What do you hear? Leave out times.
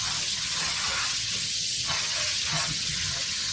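Pneumatic paint spray gun hissing as clear coat is sprayed onto car body panels.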